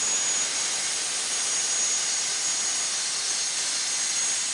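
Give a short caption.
CNC plasma torch cutting steel tube.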